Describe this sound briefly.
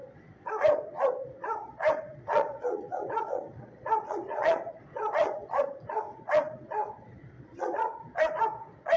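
Dog barking over and over in a shelter kennel, in quick runs of short barks.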